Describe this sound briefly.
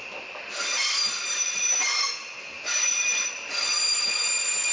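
Electric multiple unit train passing.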